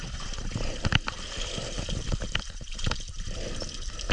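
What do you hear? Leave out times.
Water gurgling and bubbling.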